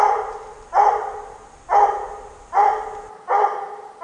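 Bluetick coonhound barking treed in a steady chop, about six barks, roughly one every 0.8 s, marking a squirrel up in a tree.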